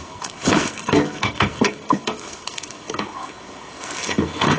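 Irregular knocks and clanks of metal on metal as the International Harvester B414 hydraulic lift unit is pried and rocked loose from the rear-end housing and worked up off its locating dowels. The knocks come in a cluster in the first couple of seconds and again near the end.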